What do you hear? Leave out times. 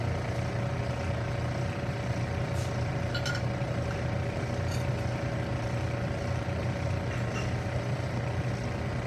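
Steady low mechanical hum of running laboratory equipment: a rotary evaporator setup with its low-vacuum pump and recirculating antifreeze chiller.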